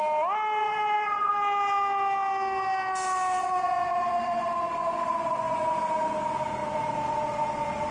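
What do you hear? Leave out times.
Emergency vehicle sirens.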